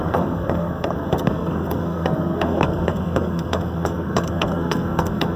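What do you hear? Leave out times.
Water dripping from the balcony above, the drops tapping irregularly on a window sill and a cut-off plastic bottle, over a steady background hiss.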